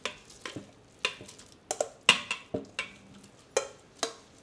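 A kitchen utensil knocking and scraping against a stainless steel bowl as shredded chicken is pushed out of it into the Instant Pot's broth. About eight sharp knocks come at uneven intervals, some with a short metallic ring.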